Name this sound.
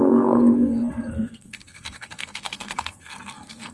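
seasoning packet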